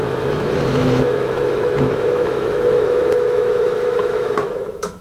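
PM-727 milling machine's spindle running with the end mill taking a light pass along the aluminium part, to clean off a burr left on its bottom edge. It hums steadily, then stops with a click about four and a half seconds in and dies away quickly.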